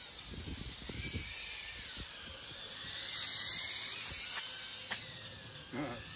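Darwin FPV CineApe 25 quadcopter's propellers whining, the pitch rising and falling as it flies and growing louder around the middle. Low rumbling bumps in the first second or two.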